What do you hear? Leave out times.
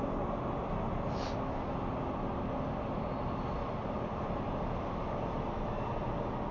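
Inside the carriage of a Bombardier/Downer electric multiple unit running through a tunnel: a steady rumble from the running train with a low hum under it, and a couple of brief ticks.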